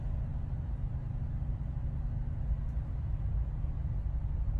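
Steady low rumble of a moving vehicle's engine and road noise, heard from inside the cabin.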